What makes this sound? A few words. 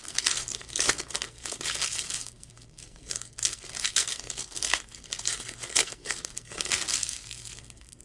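card pack wrapper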